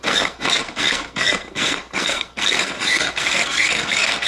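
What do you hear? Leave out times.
Small Cuisinart food processor pulsed on its Chop button, chopping shallots.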